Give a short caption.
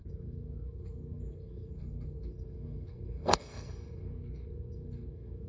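Golf driver striking a teed ball.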